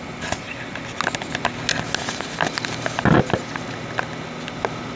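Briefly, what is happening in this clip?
Corsair AX750 computer power supply idling with no load, giving off a steady high-pitched noise that the owner takes for a sign the unit is dying.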